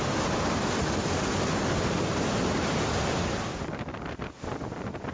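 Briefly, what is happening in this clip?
Storm waves breaking against a sea wall, with strong wind buffeting the microphone.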